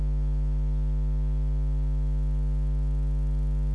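Loud, steady electrical mains hum carried on the recording: a low drone with a ladder of higher overtones above it, unchanging throughout.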